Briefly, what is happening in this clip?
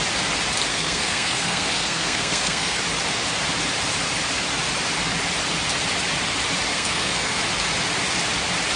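Steady rain falling: an even, soft hiss that does not change.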